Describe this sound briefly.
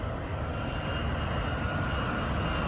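Airbus A380 jet airliner landing: its four turbofan engines make a loud roar with a whine that slides in pitch.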